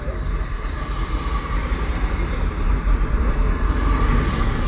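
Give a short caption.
Road traffic rumbling steadily, heard from inside a parked car.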